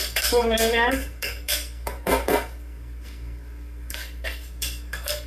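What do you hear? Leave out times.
A fork scraping and tapping against a metal tuna can, knocking tuna out into a glass bowl of macaroni: a string of clinks and scrapes.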